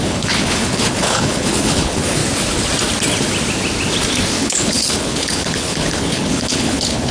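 Metal climbing hardware on a climber's harness, carabiners and quickdraws, clinking in a cluster of short, sharp jingles starting about four and a half seconds in. A soft scrape comes earlier, over a steady low background noise.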